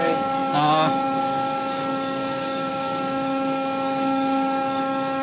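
Steady machinery hum: one unchanging drone with several even overtones. A short voice call cuts in about half a second in.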